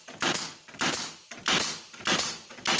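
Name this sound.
nail gun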